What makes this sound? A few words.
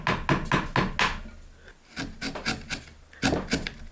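gouge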